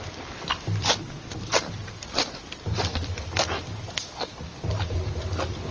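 Someone chewing a quid of Salvia divinorum leaves: wet mouth clicks and smacks roughly every half second to second, with a low hum coming and going underneath.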